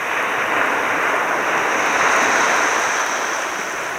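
Surf breaking and washing up the beach, the rush of water swelling about half a second in and easing toward the end. Throughout, a steady high-pitched drone of Kuroiwa tsukutsuku cicadas (Meimuna kuroiwae) sits above the surf.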